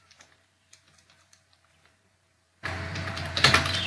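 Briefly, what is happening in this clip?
Computer keyboard typing: faint, irregular key clicks.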